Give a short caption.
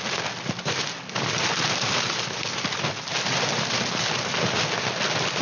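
Ultralight nylon tent (Big Agnes Copper Spur HV UL2) rustling and crinkling as it is lifted on its poles and shaken.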